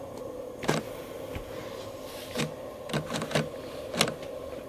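Short, sharp handling clicks and taps, about eight of them at uneven intervals, over a faint steady hum.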